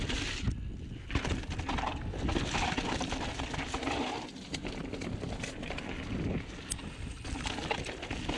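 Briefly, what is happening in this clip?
Mountain bike riding downhill over a dirt and rock trail: tyres rolling and crunching over the ground, with the bike rattling and knocking over bumps, and wind buffeting the microphone.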